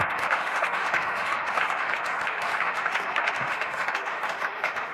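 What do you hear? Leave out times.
Audience applauding.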